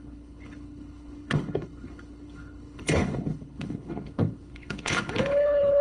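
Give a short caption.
Sharp clicks and knocks of a plastic TV remote levered against the crown cap of a glass beer bottle to pry it off, two of them much louder snaps.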